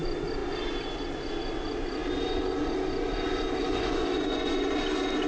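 Twin Schubeler 120 mm electric ducted fans of a large RC Airbus A350 model in flight: a steady whining rush with several fan tones, growing somewhat louder toward the end.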